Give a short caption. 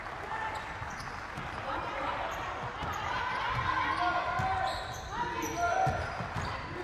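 A basketball being dribbled on a hardwood court during live play, with scattered voices calling out on the court.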